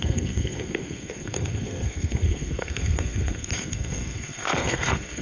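A wood fire crackling under meat grilling on a wire grate, with scattered sharp pops, the loudest about three and a half seconds in.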